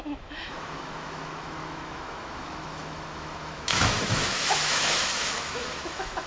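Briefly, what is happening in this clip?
A person yelling with a wavering pitch while swinging out on a rope swing.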